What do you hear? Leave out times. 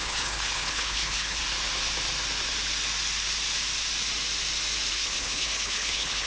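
N-gauge model trains running on the layout's track: a steady whirring hiss of the small motors and wheels.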